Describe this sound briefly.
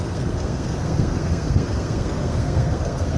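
Force Gurkha's diesel engine running steadily under light load, heard from inside the cabin as the 4x4 drives slowly over a muddy track.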